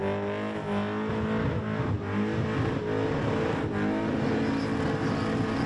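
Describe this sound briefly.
Holden Commodore ute's engine held at high revs through a burnout, the rear tyres spinning and smoking on the track. The engine note is mostly steady, wavering up and down in places.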